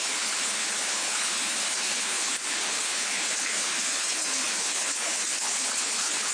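Steady rain falling on wet ground and puddles, an even hiss without a break.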